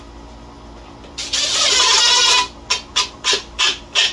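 Hand-sanding a wooden piece at the bench. There is one long rub, then about five short quick strokes.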